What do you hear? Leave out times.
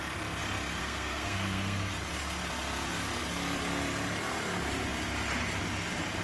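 A handheld cordless power tool running continuously at the PVC fitting, with a steady motor hum.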